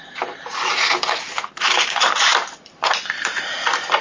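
Sheets of diamond-painting cover paper rustling and crinkling as they are handled and cut with scissors, in a run of noisy bursts with a few sharp clicks.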